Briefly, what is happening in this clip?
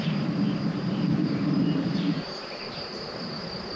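Crickets trilling steadily at one high pitch.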